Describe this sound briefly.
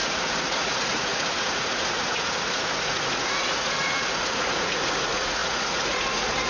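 Steady hiss of rain.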